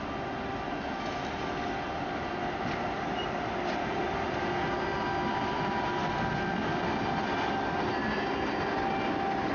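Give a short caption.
An ETR 500 high-speed electric train rolls slowly past at close range, its wheels clattering over the station pointwork with some squealing and a steady whine.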